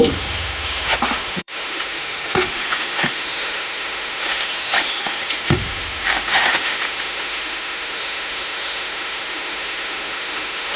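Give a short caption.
Scattered wooden knocks and taps as bamboo poles and timber are handled and set against a brick wall, with birds chirping now and then.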